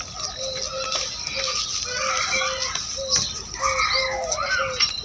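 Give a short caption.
Goats bleating.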